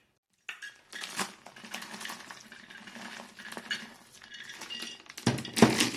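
Flaked almonds sprinkled over chicken and rice in a steel pan, a light crackly pattering of many small ticks that is heaviest about five and a half seconds in.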